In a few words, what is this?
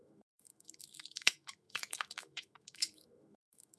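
hand washing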